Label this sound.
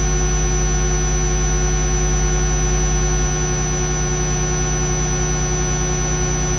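electrical hum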